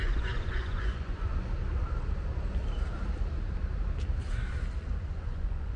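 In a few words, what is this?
duck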